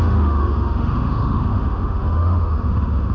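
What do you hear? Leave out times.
Can-Am Outlander ATV engine running steadily.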